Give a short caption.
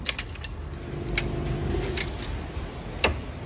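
Metal clicks and clinks of a socket and breaker bar being fitted onto cylinder head bolts and swung through a 90-degree angle-tightening pass. The clinks are irregular and scattered.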